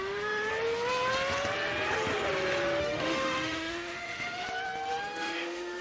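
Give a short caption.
Jaguar Formula 1 car's Cosworth V10 at high revs, climbing through the gears.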